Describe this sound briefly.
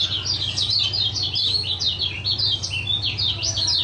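Kecial kuning, a Lombok white-eye, giving sharp high 'ciak' calls over and over.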